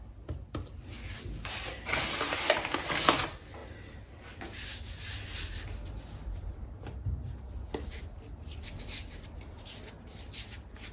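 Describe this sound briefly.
Hands working bread dough on a work surface.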